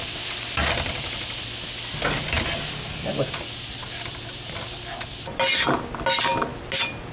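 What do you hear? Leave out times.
Scrambled eggs sizzling in a 12-inch Pedrini nonstick frying pan, with a few scattered knocks of utensil on pan.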